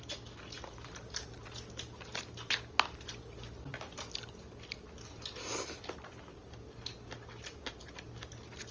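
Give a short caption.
Close-up eating sounds: chewing and biting on grilled meat and rice vermicelli noodles, with many small scattered clicks and crunches. A steady low hum runs underneath.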